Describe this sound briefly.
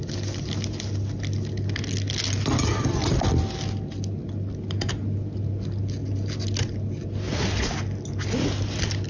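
Small clicks and taps of watchmaker's tools on tiny metal parts as the case clamp screws are taken out and the movement is handled.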